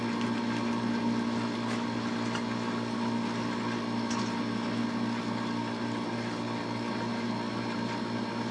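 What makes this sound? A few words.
air gun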